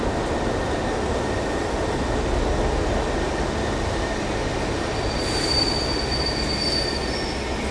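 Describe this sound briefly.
Class 37 diesel locomotives, their English Electric V12 engines running, hauling a test train past and getting steadily louder as they come alongside.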